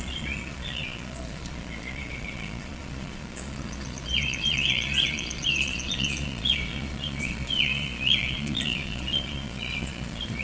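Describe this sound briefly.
Northern mockingbird singing in bursts of quick, repeated phrases.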